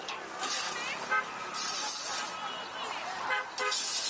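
Busy street-stall ambience: repeated rasping hiss bursts from a perforated iron ladle stirring peanuts through hot roasting sand in an iron wok. Short vehicle horn toots sound about a third of the way in and twice near the end, over background voices.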